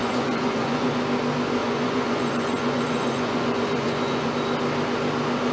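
A steady mechanical hum, like a fan or air-handling unit, with a lower tone that cuts in and out.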